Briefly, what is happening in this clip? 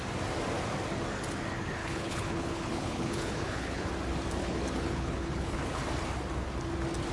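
Wind buffeting the microphone and water washing, swelling a few times in gusts, over a steady low hum from the passing cruise ship.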